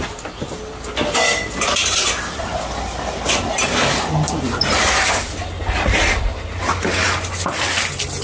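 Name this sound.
hose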